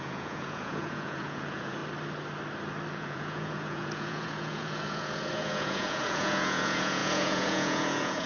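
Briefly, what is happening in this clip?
Heavy off-road truck's engine labouring as it fords a fast-flowing flooded river.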